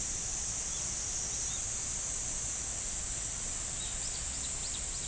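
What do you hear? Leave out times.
A steady, high-pitched chorus of summer insects that never lets up, over a faint, even rush of flowing water.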